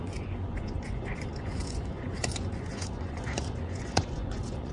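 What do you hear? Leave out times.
Siamese cat chewing a capelin, crunching it with irregular sharp clicks.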